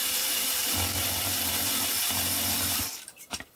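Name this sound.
drill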